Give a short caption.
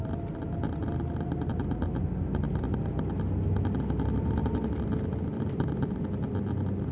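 A 2001 MCI D4000 coach's Detroit Diesel Series 60 inline-six diesel and Allison B500 automatic transmission running under way, heard from inside the bus: a steady rumble with a whine that slowly rises and falls in pitch as the bus changes speed.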